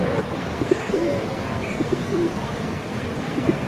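Feral pigeons cooing: a string of short, low coos that rise and fall in pitch.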